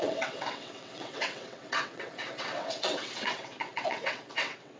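Irregular light clicks and knocks of kitchen items, such as containers and dishes, being handled and set down.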